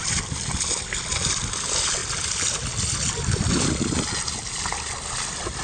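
Beach ambience: wind buffeting the microphone in an uneven rumble, over a steady hiss of shallow sea water splashing and washing.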